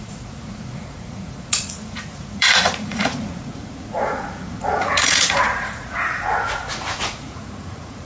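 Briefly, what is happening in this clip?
Ratchet wrench clicking in many short, irregular strokes, tightening the engine mount bolts to their torque spec.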